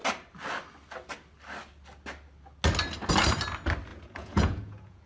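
The rusted cylinder head of a Dodge 230 flathead six being handled and set down: light scraping and clicks, then about three seconds in a cluster of loud metal clanks and thunks lasting under two seconds.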